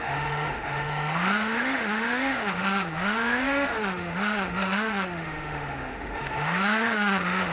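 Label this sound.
engine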